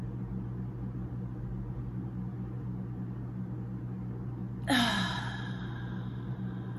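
A woman lets out a held deep breath through an open mouth as an audible sigh about four and a half seconds in. The sigh falls in pitch and fades over about a second. A steady low hum runs underneath.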